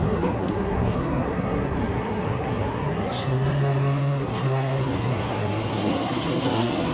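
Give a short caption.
Steady roar of ocean surf breaking on the beach, with wind buffeting the microphone.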